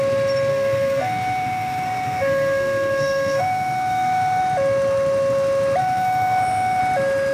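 Railway level-crossing warning alarm sounding a steady two-tone hi-lo signal, each tone held about a second, warning that a train is about to pass.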